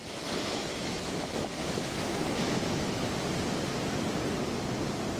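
Big ocean waves breaking, a steady rush of surf.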